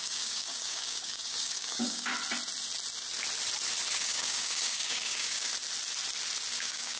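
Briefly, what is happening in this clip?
Eggs frying on a hot, oiled steel flat-top griddle: a steady sizzle.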